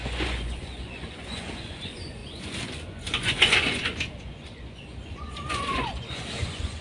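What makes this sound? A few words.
rustling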